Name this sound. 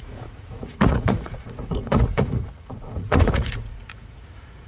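tire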